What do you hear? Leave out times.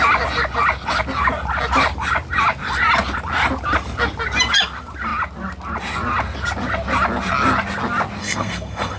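A backyard poultry flock with Muscovy ducks among it calling steadily: a dense chatter of many short, overlapping calls.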